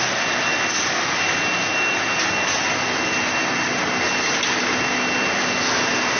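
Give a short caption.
Automatic 5-ply corrugated board pasting machine running.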